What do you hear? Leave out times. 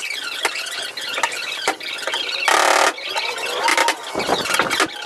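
G90E stud-welding dent puller working a creased truck bedside.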